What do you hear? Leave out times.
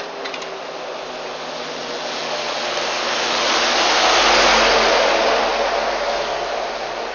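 Electrical arcing after a snowstorm.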